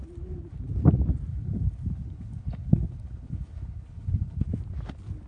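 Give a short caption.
Footsteps on dry, loose, freshly sown topsoil, an uneven run of soft low thuds with a few sharper knocks.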